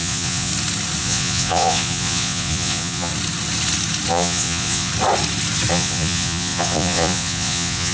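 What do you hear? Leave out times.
Sliced onions sizzling steadily in oil in a nonstick frying pan.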